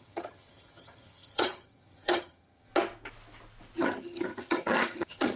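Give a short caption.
Metal bandsaw parts being handled and worked by hand at the wheel hub: a few separate sharp knocks.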